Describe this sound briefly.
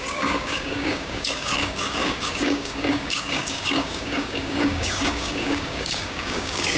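Hard frozen ice being bitten and chewed close to the microphone: dense, irregular cracking crunches. Between bites comes the clatter of ice pieces in a plastic tub.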